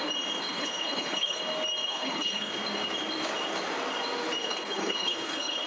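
Industrial degreasing washing line for deep-drawn metal ware running: a steady, even machine noise with a constant high-pitched whine on top.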